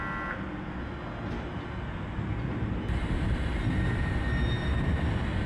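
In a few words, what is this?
locomotive turntable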